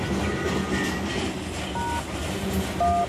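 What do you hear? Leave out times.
CSX freight train's hopper cars rolling past close by: a steady rumble of wheels on rail with many clicks over the joints.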